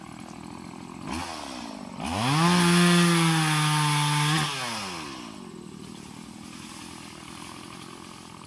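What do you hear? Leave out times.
Chainsaw revving up and running at high speed in three bursts.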